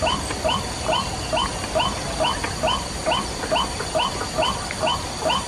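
White-breasted waterhen call played from a lure speaker: one short hooked note repeated steadily, about two and a half times a second.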